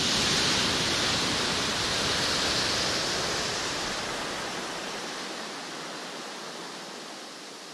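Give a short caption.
Ocean surf breaking and washing in, the noise swelling and fading in three long surges.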